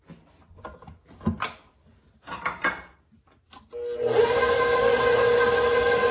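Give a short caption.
A few knocks and rustles around the mixer bowl.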